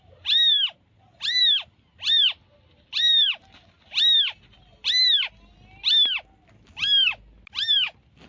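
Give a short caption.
Newborn kitten crying for its mother.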